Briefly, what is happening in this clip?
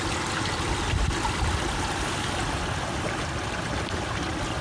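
Muddy water running steadily through a freshly unclogged culvert and down a shallow ditch, the drainage flowing again.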